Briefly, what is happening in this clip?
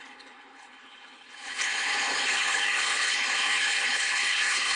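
Scattered metal clicks and clunks as lathe parts are handled and a chuck is fitted.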